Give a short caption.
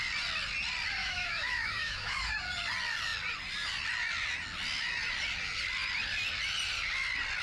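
A dense, unbroken chorus of many birds calling over one another: a constant din of short, overlapping calls.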